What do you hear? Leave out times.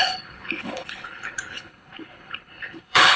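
Crisp rice crackers (kerupuk nasi) being snapped apart by hand and crunched: three sharp cracks spread through.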